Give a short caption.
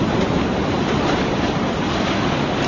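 Potato receiving hopper and roller conveyor running, with a steady dense rattle of potatoes tumbling over the rollers.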